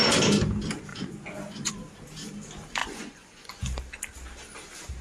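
A pet dog: a short high-pitched cry right at the start, followed by a second of rustling, then scattered light ticks and a couple of soft thumps as it moves about.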